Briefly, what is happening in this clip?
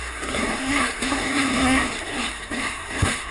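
Off-road enduro motorcycle engine revving up and down as the bike is ridden over rough forest terrain, heard from the rider's helmet camera. A few sharp knocks come from the bike striking the rough ground.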